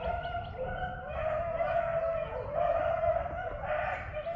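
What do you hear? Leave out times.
Pack of beagles baying on a swamp rabbit's trail.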